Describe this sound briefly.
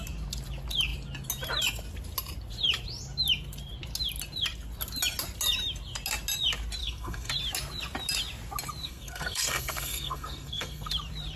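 Spoons and utensils clinking against bowls and dishes.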